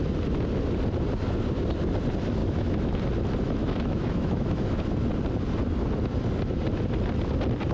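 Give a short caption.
Steady wind buffeting on the microphone of a camera riding on a moving motorcycle: a constant low rushing at road speed.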